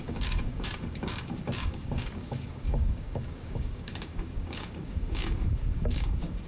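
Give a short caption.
Hand ratchet clicking as a bolt on an engine ground wire is tightened down.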